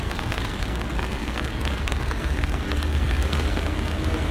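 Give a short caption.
Steady rain falling.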